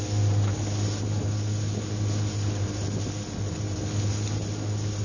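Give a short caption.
A new Yamaha 25DM outboard motor on its first run, driving a small boat along at a steady speed.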